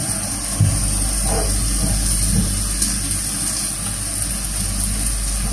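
Vegetables frying in oil in a pot (onion, carrot, leek, with diced bell pepper just added): a steady quiet sizzle, with a few faint taps.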